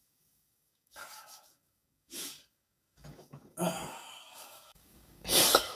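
A few short, soft sighs and rustles from a person just woken up and sitting on a bed. Near the end comes a louder brief handling noise as the phone filming is picked up.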